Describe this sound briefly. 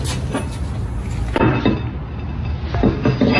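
Steel bearings and differential parts clinking, scraping and knocking against a steel workbench as they are handled, in scattered short bursts.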